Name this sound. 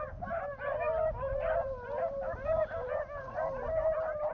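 beagle pack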